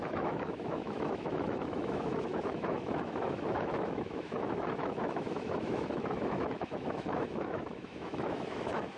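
Wind rushing over the camera's microphone from a moving passenger train, mixed with the steady rumble and rapid clatter of the coaches running over the track.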